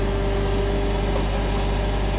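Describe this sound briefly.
Logging truck's diesel engine running steadily to drive the hydraulic knuckle-boom loader, a constant low hum with a held whine. It is broken by a few sharp metal clanks as the trailer is hoisted.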